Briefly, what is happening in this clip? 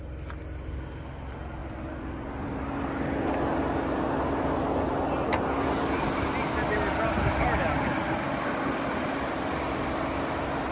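Ford Bronco's engine idling with the hood open.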